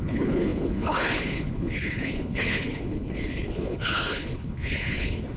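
A hiker panting hard while climbing a steep hill, a quick breath roughly every three-quarters of a second, over a low rumble of wind on the microphone.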